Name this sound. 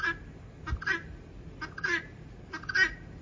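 guineafowl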